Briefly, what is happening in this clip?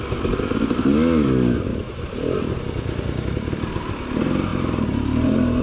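Husqvarna enduro dirt bike engine revving up and down as it is ridden over a trail, pitch rising and falling with the throttle.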